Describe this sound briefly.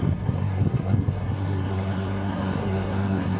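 Broce BB250B road broom's engine running steadily.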